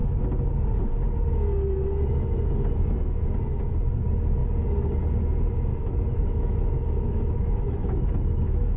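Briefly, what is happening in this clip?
Bobcat T650 compact track loader's diesel engine running steadily under working load while grading dirt, heard from inside the cab, with a constant whine over a deep rumble.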